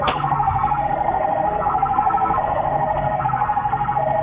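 A police car siren's falling wail cuts off with a click just after the start. The siren then switches to a rapid pulsing tone that alternates between two pitches about every three-quarters of a second.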